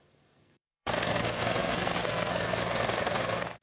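Helicopter flying over the sea, its rotor throbbing steadily under a loud rushing noise. It starts abruptly about a second in and cuts off just before the end.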